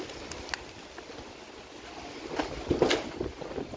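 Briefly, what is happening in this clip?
Typhoon wind buffeting the microphone in uneven gusts.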